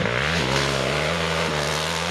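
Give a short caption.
ATV engines running and revving, their pitch rising and falling.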